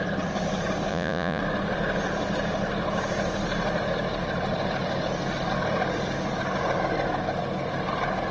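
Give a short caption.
Distant Indian Railways WDG4G diesel-electric freight locomotive accelerating with a tanker train.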